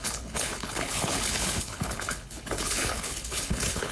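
Plastic wrapping on a sealed trading-card box crinkling and rustling as it is cut and pulled off by hand, with irregular small clicks and taps from handling the cardboard box.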